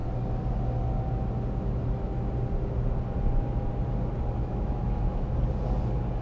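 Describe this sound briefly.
Inside the cabin of a JR Series 300 Shinkansen running at speed: a steady low rumble with an even rushing noise over it, and a faint whine held near one pitch.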